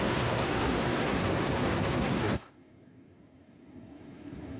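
Aluminium pressure cooker's whistle weight releasing steam in a loud, steady hiss as the cooker reaches pressure. The hiss cuts off suddenly a little under two and a half seconds in, leaving a faint hiss that slowly builds again.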